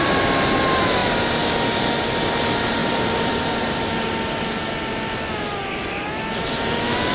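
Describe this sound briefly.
Electric motor and 5045 bullnose propeller of a Theory W FPV flying wing in flight, heard from its onboard camera.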